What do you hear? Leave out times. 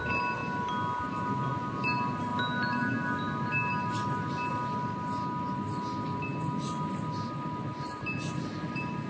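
Metal wind chimes ringing steadily, several notes overlapping and fading in and out as the wind moves them. Short high chirps from birds repeat over them.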